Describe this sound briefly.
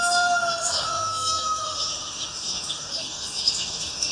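Dense, steady chorus of rapid high-pitched chirping from evening insects and birds.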